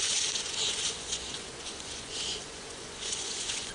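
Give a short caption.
Dry leaves and pine needles crackling and rustling under young raccoons wrestling on the ground, in irregular bursts.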